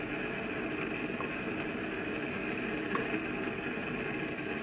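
Wooden spatula stirring a milk-and-butter sauce in a nonstick wok, soft and intermittent, over a steady background hiss with a few faint clicks.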